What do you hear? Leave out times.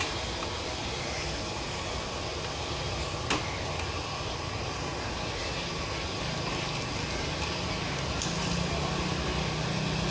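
Steady background noise at a hawker noodle stall, broken by a few short sharp metal clinks of a wire noodle strainer, chopsticks and utensils against the stainless noodle cooker.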